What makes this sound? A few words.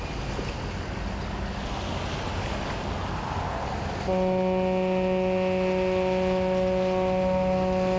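ship horn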